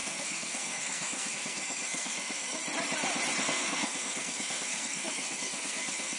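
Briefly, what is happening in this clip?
A large 24-inch band saw running and ripping a thick wooden slab: a steady loud mechanical whir with a hiss from the blade cutting through the timber. The hiss swells and eases several times as the slab is pushed through.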